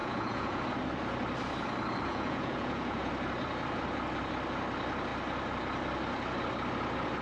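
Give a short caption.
Cummins M11 straight-six diesel of an ERF EC11 lorry running steadily at low revs, heard from the cab while the lorry is rocked back and forth on the pedals. A few short, faint hisses come and go over it.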